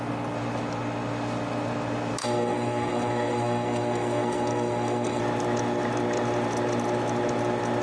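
Mini lathe switched on with a sharp click about two seconds in, then its motor and spindle running with a steady hum while layout fluid is brushed onto the turning aluminium part, with faint rapid ticking over the top.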